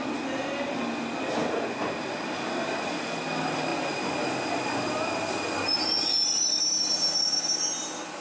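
Paris Métro MF 01 train rolling into the platform on rails, with a rumble and a steady whine. About five and a half seconds in, its steel wheels squeal shrilly for a couple of seconds as it slows, then the sound fades.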